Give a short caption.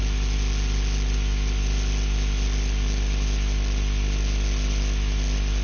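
Steady electrical hiss with a low hum and several faint steady tones beneath it, unchanging throughout: background noise of the broadcast's audio line.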